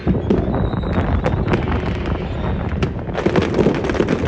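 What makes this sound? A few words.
firecrackers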